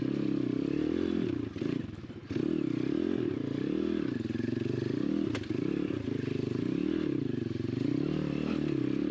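The single-cylinder four-stroke engine of an Apollo RFZ 125cc pit bike, revved up and down again and again with short throttle bursts on a slow, technical trail climb. The revs sag briefly about one and a half seconds in, and there is one sharp click near the middle.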